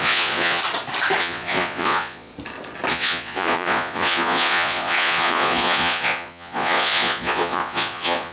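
Empty plastic water bottle crackling and crunching in bursts as a puppy bites and shoves it about, with a short pause about two seconds in; the crackling dies away near the end.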